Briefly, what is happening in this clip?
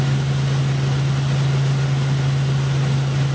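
Light helicopter in flight, heard from inside the cabin.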